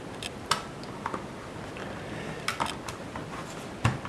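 A handful of light plastic clicks and taps from hands handling a netbook's plastic underside and working its battery release latches, in two small clusters about a second in and near three seconds.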